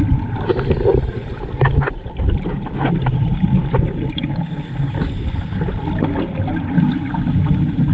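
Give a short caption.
Underwater scuba sound.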